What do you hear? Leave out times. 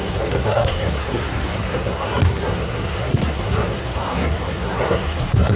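Footballs being kicked on a grass training pitch.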